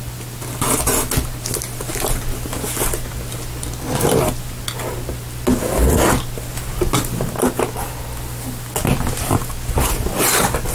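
A cardboard shipping case being opened by hand: packing tape ripping and cardboard flaps scraping and rubbing in a string of short bursts.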